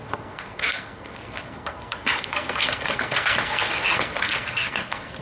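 Ping-pong ball clicking as it is hit with paddles and bounces on the table and the concrete: a few sharp separate clicks, then from about two seconds in a quick flurry of clicks with a rushing hiss that stops about five seconds in.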